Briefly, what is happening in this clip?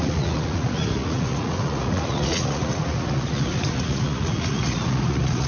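Steady low hum of outdoor background noise, like distant traffic or a running motor, with scattered faint clicks and rustles.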